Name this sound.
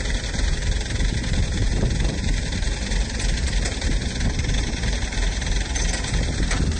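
crane engine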